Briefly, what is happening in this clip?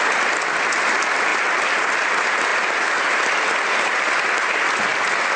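Large crowd of legislators applauding steadily, many hands clapping at once in a continuous wash.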